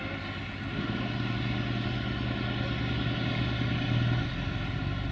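Off-screen diesel rail vehicle's engine running with a steady low hum. The tail of a horn blast cuts off at the very start. About four and a half seconds in, the hum gives way to a deeper rumble, and a small click follows soon after.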